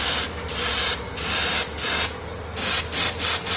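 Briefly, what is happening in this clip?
Airbrush spraying pearl white paint in bursts of hiss: many short trigger pulses.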